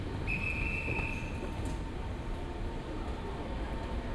walking in the Station, To the station platform